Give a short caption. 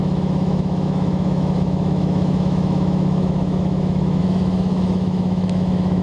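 Single-engine bush plane's piston engine and propeller running steadily in level flight, a constant loud drone with a strong low hum.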